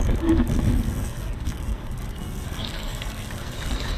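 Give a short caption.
Outdoor ambience by the water.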